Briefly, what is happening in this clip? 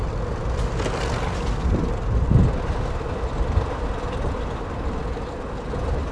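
City road traffic heard from a moving bicycle.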